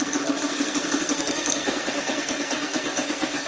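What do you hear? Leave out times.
High-speed 3D printer printing: the stepper motors drive the print head rapidly back and forth over the infill, a steady mechanical whine with a fast, even pulse at each change of direction.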